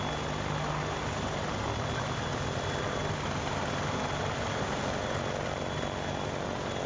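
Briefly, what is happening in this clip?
Propeller engine of a Cessna 172 light aircraft running steadily while it taxis.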